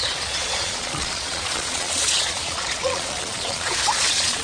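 Shallow stream running steadily, with water splashed twice by children wading in it, the second time about four seconds in.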